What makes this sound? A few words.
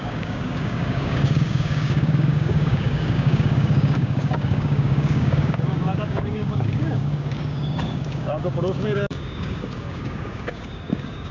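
car engine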